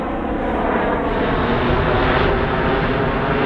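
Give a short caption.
Airbus A400M's four TP400-D6 turboprop engines and propellers droning as the transport aircraft flies low overhead on approach.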